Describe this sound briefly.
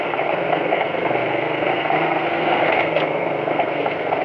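Suzuki motorcycle engine running steadily at low speed as the bike rides over a rough stone track, with clattering and rattling from the rocks.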